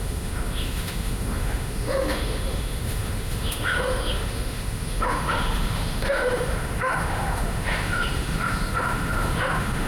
坪頂國小, Tamsui Dist., New Taipei City - In the morning
In the morning, Birds singing, traffic sound, Binaural recordings, Sony PCM D50 + Soundman OKM II
New Taipei City, Taiwan, 3 June 2012